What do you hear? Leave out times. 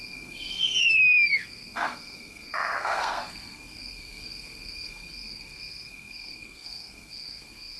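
Night insects trilling steadily.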